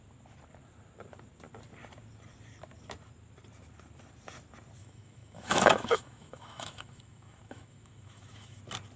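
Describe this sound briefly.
Handling of a smartphone's cardboard box and plastic packaging: scattered light clicks and taps.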